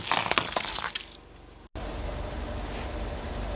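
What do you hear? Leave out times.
Brittle objects cracking and crunching as a car tyre rolls over them, in several short takes.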